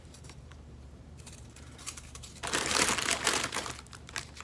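Plastic packaging crinkling as it is handled, with small crackles and then a louder burst of rustling lasting about a second, a little over halfway through.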